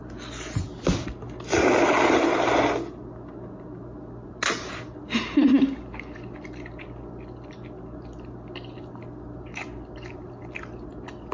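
A person slurping a forkful of Korean black bean noodles, a loud sucking hiss lasting about a second, then chewing with wet mouth clicks and smacks.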